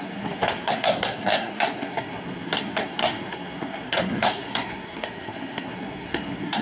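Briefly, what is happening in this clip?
Heavy draft horses' hooves clattering and scraping on cobblestones as they shift their weight.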